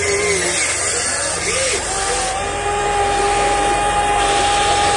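Whine of small electric motors on radio-controlled construction models. Two steady tones briefly rise and fall in pitch as the motors speed up and slow down, and the higher one holds level through the second half.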